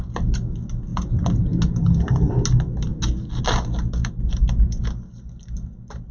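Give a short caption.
Clicks, taps and light rattling from a graphics card being handled and turned over in the hands, its plastic shroud and metal bracket knocking.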